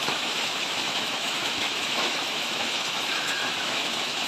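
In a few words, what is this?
rain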